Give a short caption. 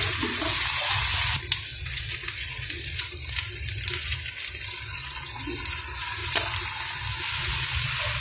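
Tofu cubes in a glaze sizzling in a nonstick wok while a spatula stirs them, with scattered clicks and scrapes of the spatula against the pan.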